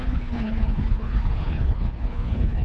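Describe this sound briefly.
Rally cars at speed on a tarmac stage, engines revving hard, their pitch rising and falling with throttle and gear changes through the bends.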